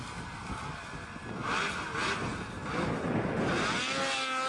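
Snowmobile engine running and revving as the sled is ridden through the snow close by, settling into a steady high-pitched drone at high revs near the end.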